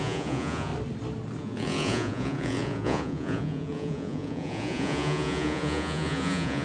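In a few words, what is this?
ATV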